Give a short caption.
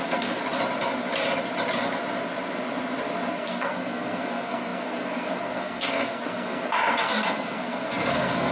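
Spatula knocking and scraping against a wok as a lump of butter or margarine is stirred while it melts, a series of sharp clicks and taps over a steady background hum.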